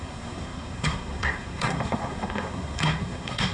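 Irregular sharp clicks and light knocks as the two shell halves of a Tippmann TiPX paintball pistol are pulled apart and its internal parts shift, about half a dozen in all, the loudest about three seconds in.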